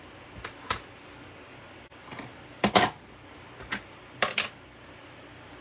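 Short plastic clicks and taps as a clear stamp sheet and an ink pad are handled on a tabletop, the pad's lid opened and set down. About half a dozen sharp clicks come between a second and four and a half seconds in, the loudest pair about three seconds in.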